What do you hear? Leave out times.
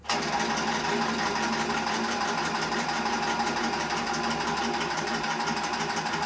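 A few knocks and clicks of work on the boiler piping.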